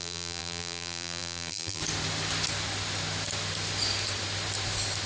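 Plastic drinking straws folded and wound by hand, giving a few scattered sharp clicks, the loudest a little past one and a half seconds in, over a steady low hum.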